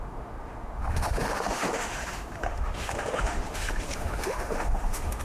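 A hooked trout splashing at the water's surface while it is played close in on a pole. Irregular splashes start about half a second in and keep coming.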